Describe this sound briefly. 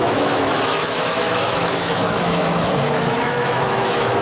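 A pack of Super Late Model stock cars racing, their V8 engines running loud and steady, with the engine pitch rising and falling as the cars pass.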